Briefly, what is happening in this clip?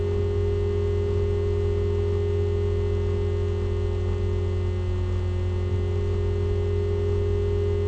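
Steady electrical hum: a low drone with a higher buzzing tone over it, unchanging for most of the time.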